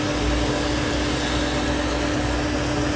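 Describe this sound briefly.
Metal lathe running steadily while abrasive paper is pressed against a spinning steel tie-rod ball stud to polish it: a steady hum under a constant rubbing hiss.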